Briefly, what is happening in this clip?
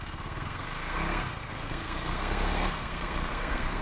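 2024 KTM Duke 390's single-cylinder engine and exhaust pulling away and accelerating up through the gears. The pitch climbs in each gear and drops sharply at each shift, several times over.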